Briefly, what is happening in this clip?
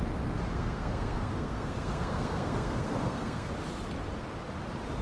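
Heavy storm surf on Lake Michigan with wind.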